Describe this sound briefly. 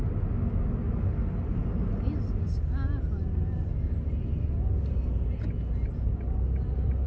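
Car driving slowly, heard from inside the cabin: a steady low engine and road rumble.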